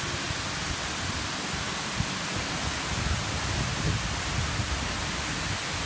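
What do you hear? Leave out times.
Water rushing over a barrage spillway, tumbling white down the concrete below the sluice gates.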